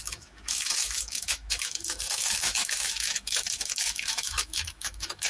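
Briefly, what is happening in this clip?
Clear plastic packet being handled, crinkling and rustling in irregular bursts with short pauses.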